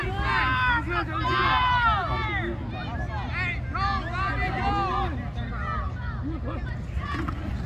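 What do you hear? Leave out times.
Spectators' voices shouting along the sideline during a youth football play.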